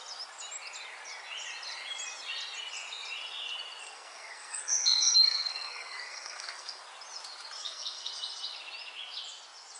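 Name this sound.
birds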